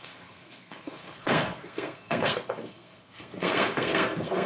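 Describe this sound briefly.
Rigid plastic body section and tray of a Dura Whelp whelping box being handled and set in place: a series of irregular knocks and scrapes.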